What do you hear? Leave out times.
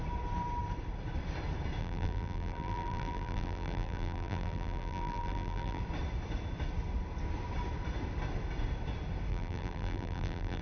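Freight train of covered hopper wagons rolling past with a steady, loud rumble of wheels on rail.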